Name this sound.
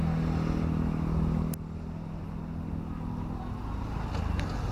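engine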